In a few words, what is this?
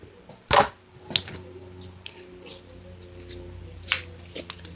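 slime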